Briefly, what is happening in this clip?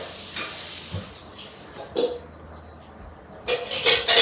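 Pencil scratching on paper in short strokes while drawing.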